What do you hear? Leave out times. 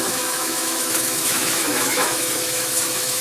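Steady hiss with a faint hum from an open oven as a baking dish is slid in.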